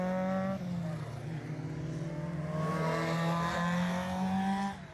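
Two race cars' engines pass one after another at formation-lap pace. Each engine note swells and fades as the car goes by, over a steady low drone of other engines.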